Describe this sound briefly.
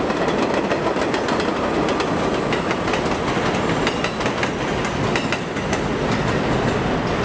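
Vintage New York City subway train of restored R17, R33 and R36 cars running past on an elevated line: a steady rumble of steel wheels on rail.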